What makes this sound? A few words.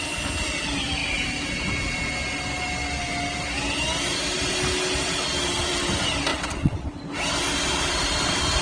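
electric motor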